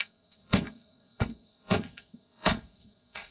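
A large knife chopping raw chicken on a wooden block: five sharp chops, about one every three-quarters of a second, then only faint handling sounds near the end.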